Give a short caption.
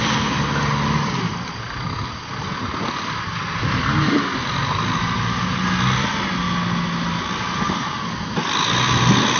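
Kubota M6040SU tractor's four-cylinder diesel engine running while it drives a rear-mounted rotary tiller through wet, muddy soil.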